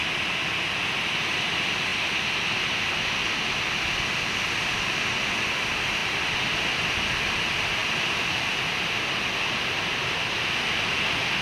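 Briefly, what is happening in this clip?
Ocean surf breaking on a beach: a steady, even rush of waves and whitewater.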